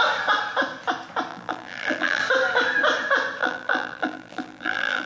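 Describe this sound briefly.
A person laughing in a long run of short chuckles and snickers.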